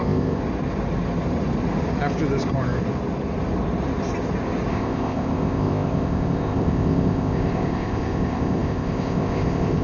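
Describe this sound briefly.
Steady road and engine noise inside the cab of a moving FZJ80 80-series Toyota Land Cruiser, its 4.5-litre inline-six running at a constant cruise.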